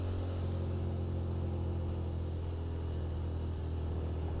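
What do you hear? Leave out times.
Ducati Monster's L-twin engine running steadily at cruising speed, with wind rushing over the rider's microphone.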